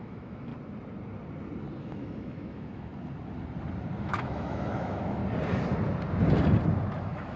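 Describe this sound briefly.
A road vehicle drives past.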